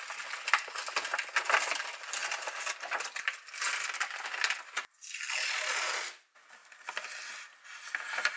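Plastic packaging of frozen chicken skewers crinkling and rustling as it is cut open with scissors and skewers are pulled out. About five seconds in comes a smooth rasp lasting just over a second as a strip of masking tape is pulled off the roll, then lighter rustling.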